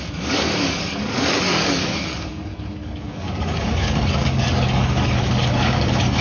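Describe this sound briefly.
Vintage drag cars' engines at the starting line.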